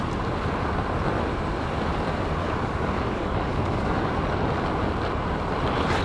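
Steady wind rush over the microphone of a moving Honda Vario 125 scooter, mixed with the low running noise of its engine and tyres on the road. About six seconds in, a second scooter passes close alongside.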